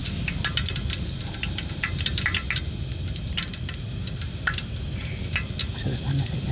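Portable butane gas stove burning with a steady low rumble under a small pan of cooking oil that is heating toward frying temperature, with scattered small crackles from the oil.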